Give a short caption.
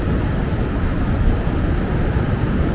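Heavy Atlantic surf breaking and washing onto a sandy beach, a steady, even rumble of waves with wind noise on the microphone.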